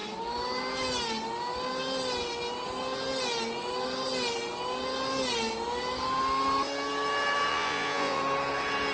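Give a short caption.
Corded electric hand planer running with a steady motor whine.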